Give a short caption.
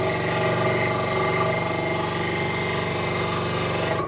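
Central Machinery 16-inch scroll saw running, its reciprocating blade rasping through a strip of solid wood fed by hand under heavy pressure.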